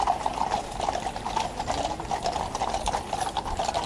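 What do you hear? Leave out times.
Hooves of a mounted cavalry troop's horses clip-clopping on the road at a brisk pace, many hoofbeats overlapping in a continuous irregular clatter.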